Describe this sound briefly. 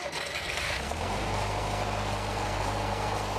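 Libby Welding 10 kW diesel generator set starting up.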